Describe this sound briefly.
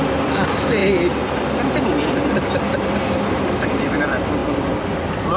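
Classic Fiat 500 driving, its engine and road noise a steady rumble heard from inside the small cabin with the canvas roof open, under men's voices.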